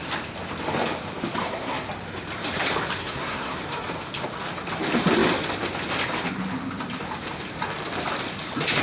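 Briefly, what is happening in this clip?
Domestic pigeons cooing, with several bursts of wing flapping.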